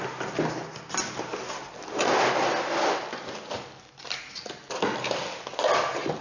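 Cardboard packaging being handled as a plastic-wrapped ceiling lamp is slid out of its box: cardboard scraping and plastic film crinkling, with two louder spells of rustling, about one and a half and four and a half seconds in.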